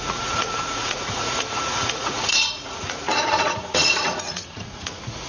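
Drop hammer stamping bronze buckle pieces in a die. There is a ringing metal clank about two and a half seconds in, then two sharp blows less than a second apart, each ringing like struck metal.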